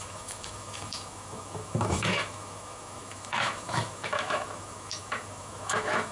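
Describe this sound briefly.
Plastic K'nex rods and connectors being handled and snapped together: scattered quiet clicks, taps and short rattles at irregular intervals.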